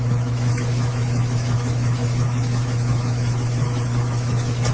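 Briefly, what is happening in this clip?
Washing machine running with a steady, unchanging low motor hum and a few faint ticks.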